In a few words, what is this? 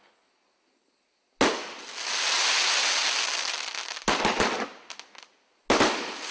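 firework cake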